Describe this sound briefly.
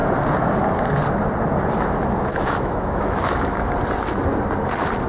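Footsteps crunching on gravel: an uneven run of short crackles and crunches over a low rumble.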